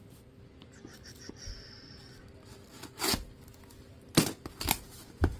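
Scissors working at a small cardboard shipping box, then a few short rips and scrapes as the cardboard is pulled open, the loudest in the second half.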